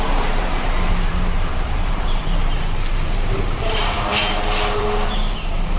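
Hyundai Accent's engine running at low speed as the car rolls slowly forward, a steady low rumble. A short higher-pitched tone joins about three and a half seconds in.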